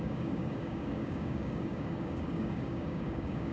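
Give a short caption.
Steady cabin noise inside a jet airliner on the ground before takeoff, engines at idle: an even low rumble with faint steady whines above it.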